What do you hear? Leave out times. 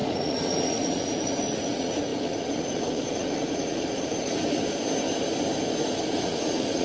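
Tiernay TT10 gas turbine engine running on its test stand.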